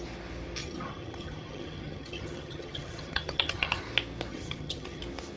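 Scattered light clicks and taps of hands handling the phone that is recording, bunched together in the middle, over a faint low steady hum.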